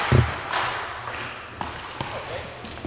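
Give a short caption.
Basketballs bouncing on a hardwood gym floor.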